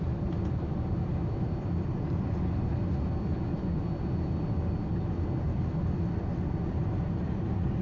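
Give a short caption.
Boeing 747-400 jet engines and rushing air heard inside the passenger cabin during the climb after takeoff: a steady deep noise with a faint high whine over it, and a couple of faint clicks.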